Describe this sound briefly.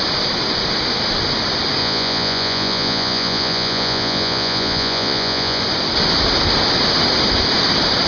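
River rapids rushing steadily: an even wash of churning whitewater.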